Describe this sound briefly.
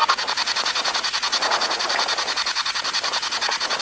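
SB7 spirit box sweeping through radio frequencies: a fast, even chatter of chopped static hiss.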